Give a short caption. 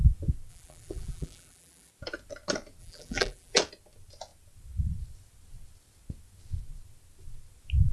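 Scattered knocks, clicks and low thumps as a person gets up from a workbench chair and moves about the room.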